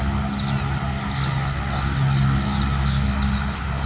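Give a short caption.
Cessna 208B Grand Caravan's single Pratt & Whitney PT6A turboprop and propeller at takeoff power during the takeoff roll.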